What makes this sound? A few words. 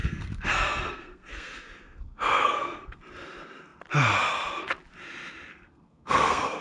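breathing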